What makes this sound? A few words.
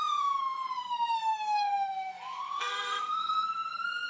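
ambulance siren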